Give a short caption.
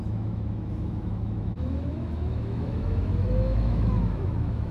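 Scania K230UB city bus's diesel engine heard from inside the passenger cabin, running steadily with a low hum as the bus drives.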